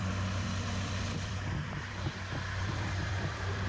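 Farm tractor's engine running steadily while hitched to a pulling sled, a loud, deep, even drone.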